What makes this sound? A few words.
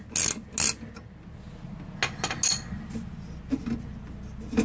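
ratchet wrench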